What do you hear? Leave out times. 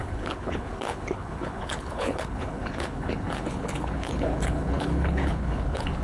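Close-miked chewing of crispy lechon belly roll: the roast pork skin crackles and crunches with each bite.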